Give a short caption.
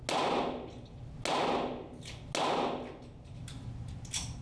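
.22 LR Walther GSP target pistol shots, echoing.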